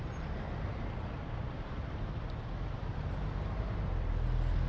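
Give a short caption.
Motor vehicle engine running steadily with a low rumble.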